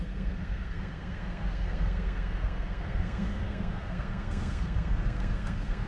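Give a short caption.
Steady road traffic from cars and a bus on a town street: a constant low rumble with a fainter hiss of tyres and engines.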